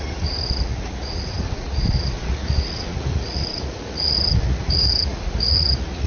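A cricket chirping steadily, about two short high chirps a second, over a low rumble.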